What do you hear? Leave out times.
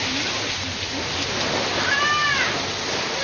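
Torrential wind-driven rain in a severe storm, pouring steadily onto and off fabric canopies.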